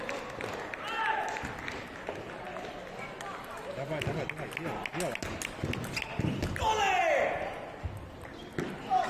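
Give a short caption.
Table tennis rallies: the plastic ball clicking quickly and evenly off the table and rubber paddles in several runs of rapid ticks.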